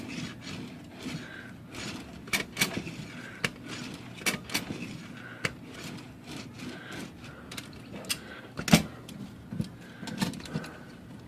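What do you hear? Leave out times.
Royal portable typewriter's carriage being moved by hand, giving irregular sharp metallic clicks and clacks from the carriage and escapement. This is a test of the freshly rebuilt mainspring's tension.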